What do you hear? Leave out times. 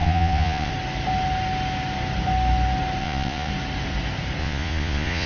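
A 2010 Buick Enclave's 3.6-litre V6 running.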